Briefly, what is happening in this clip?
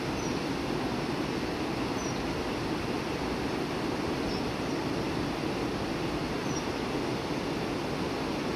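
Fast mountain river rushing over stones in a rocky gorge: a steady, unbroken rushing noise.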